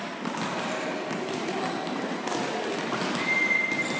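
Sports-hall ambience from several volleyball courts in play: indistinct voices and scattered thuds of volleyballs being hit and bounced, echoing in the hall. A high, steady tone about a second long comes near the end.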